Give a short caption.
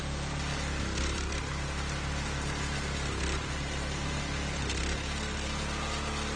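Petrol two-stage snow blower running steadily under load, its single-cylinder engine holding an even pitch while the auger and impeller chew through deep snow.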